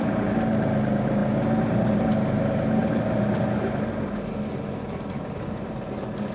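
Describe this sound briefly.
Mercedes-Benz Citaro Facelift city bus standing at a stop with its engine idling.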